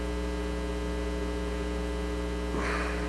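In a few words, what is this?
mains hum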